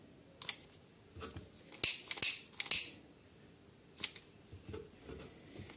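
A few sharp clicks and knocks from tools being handled and set down on a workbench, the loudest three close together in the middle, with faint rustling between.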